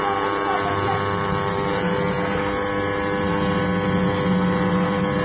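Videocon V-NA-51 top-loading washing machine running its wash cycle, its motor giving a steady hum while the clothes churn in the water. The wash is working again after a rat-chewed wire was rejoined.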